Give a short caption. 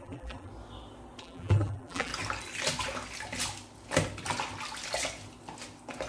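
Water splashing in a sink or basin in irregular bursts.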